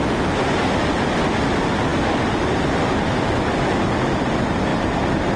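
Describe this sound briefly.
2009 Chevrolet Cobalt SS's turbocharged 2.0-litre four-cylinder accelerating hard in a roll race.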